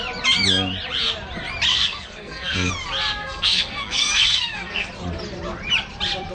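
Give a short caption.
Many caged birds calling at once: a dense, overlapping chatter of squawks and quick rising-and-falling whistles.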